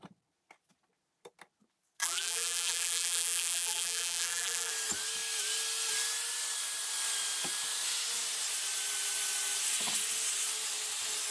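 Angle grinder with a wire wheel scouring rust off a steel axe head: a steady motor whine over a harsh scraping hiss, starting suddenly about two seconds in, with small dips in pitch as the wheel bites. Near the end it is switched off and the whine falls in pitch as it spins down.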